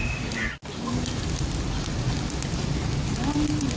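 Cooking fire crackling, with scattered sharp pops and ticks over a steady low hiss.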